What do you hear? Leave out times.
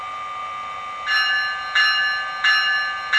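HO-scale Atlas ALP-45DP model locomotive's onboard sound system playing through its small speaker.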